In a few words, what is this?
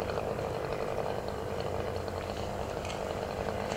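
model airplane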